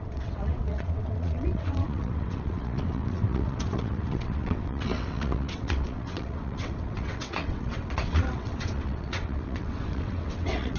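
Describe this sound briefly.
Footsteps of several people walking on pavement, a scatter of short clicks and taps, over a steady low rumble, with faint voices now and then.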